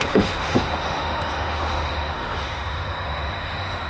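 A car's front door handle pulled and the latch released, three light clicks in the first second. A steady low outdoor rumble with a faint high steady tone follows.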